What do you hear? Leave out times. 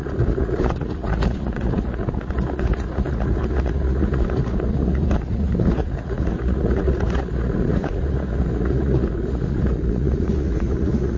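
Mountain coaster sled rolling fast down its steel tube track: a steady rumble of the wheels on the rails, with many small clicks and rattles along the way.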